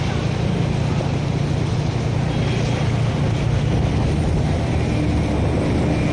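Loud, steady road traffic noise from vehicle engines running on a waterlogged highway.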